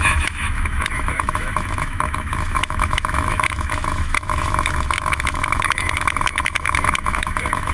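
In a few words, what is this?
airplane engine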